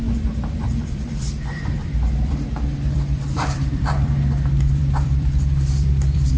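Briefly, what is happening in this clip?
Felt-tip marker drawing on paper: faint scratching strokes and small clicks of the pen tip, over a low steady hum.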